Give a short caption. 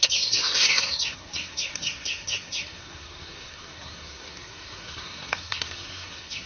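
Stirring and mixing.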